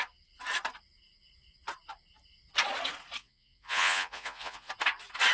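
Short scrubbing strokes of a toothbrush on a small chainsaw carburettor part, then handling noises of parts being picked up in a metal tin lid, about seven separate scratchy sounds in all. Crickets chirp steadily behind.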